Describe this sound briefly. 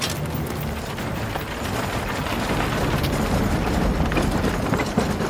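Heavy wooden horse-drawn wagon rolling in.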